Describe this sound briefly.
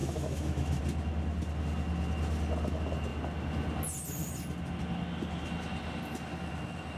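A DSB class ME diesel-electric locomotive's two-stroke EMD V16 engine running with a strong, steady low drone as the train passes with its double-deck coaches.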